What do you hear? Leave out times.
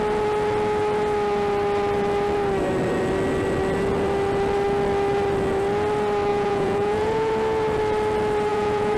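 AR600 flying wing's electric motor and propeller running at cruise throttle: a steady whine over a rush of wind hiss.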